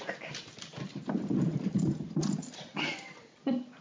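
A pug on carpeted stairs: a run of irregular soft thumps and short dog noises for about three seconds, then one brief sound near the end.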